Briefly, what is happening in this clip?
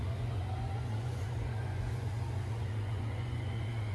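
JR West suburban electric train gathering speed on the next track: its motors whine in several tones that climb slowly in pitch, over a loud steady low hum.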